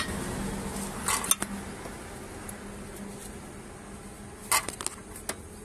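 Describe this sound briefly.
Scattered metal clinks and taps of an open-end spanner on the nut of a new petrol tap under a TVS XL Super moped's fuel tank, as the tap is tightened.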